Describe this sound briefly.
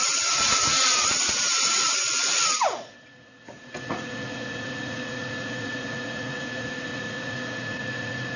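Right-angle air grinder with a 2-inch 80-grit Roloc sanding disc running at a steady high whine while rounding off a spoon.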